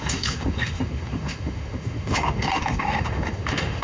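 Soft chewing with small wet clicks and crackles, someone eating roasted sweet potato.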